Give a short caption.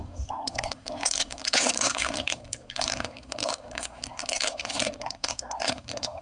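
Plastic wrapper of a hockey card pack being torn open and crinkled by hand: irregular sharp crackles.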